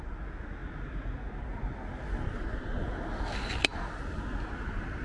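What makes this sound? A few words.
traffic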